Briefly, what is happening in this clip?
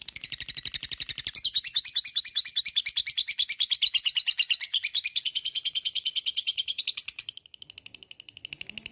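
Lovebird singing a long 'ngekek' chatter.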